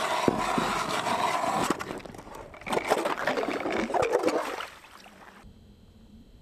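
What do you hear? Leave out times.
Hand-cranked ice auger boring through lake ice.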